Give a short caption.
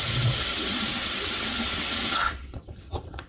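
A bell-like ringing tone, like a struck meditation singing bowl, sounds steadily and slowly fades.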